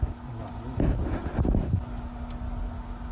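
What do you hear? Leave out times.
A steady mechanical hum with one constant low tone.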